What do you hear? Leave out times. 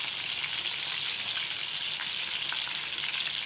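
Battered prawns deep-frying in a kadai of hot oil: a steady sizzle with faint crackles, while a slotted spoon turns them.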